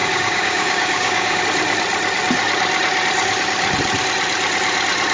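Hyundai i10's Kappa petrol engine idling steadily and quietly, without hunting, on a freshly replaced cylinder head: the misfire has been cured.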